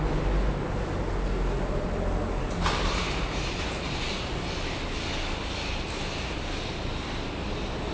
Kon. Maria Hendrikaplein, Gent, België - Fietsenstalling Gent St. Pieters
Underground bicycle parking, trains passing overhead